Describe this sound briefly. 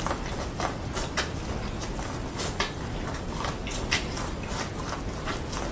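Close-miked chewing and biting of sauce-dipped corn on the cob: irregular wet mouth clicks and smacks, with a few louder bites.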